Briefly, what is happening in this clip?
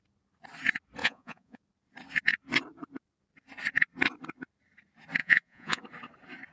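Wooden balls scooped from wooden cups with a wooden spoon and tipped into a wooden bowl: the spoon scrapes against wood, and the balls knock and clack together as they land.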